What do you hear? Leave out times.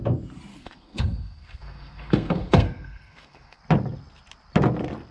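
About nine irregular hollow thunks and knocks as tools, including a cordless drill, are picked up and set down on the lined tailgate of a Toyota pickup.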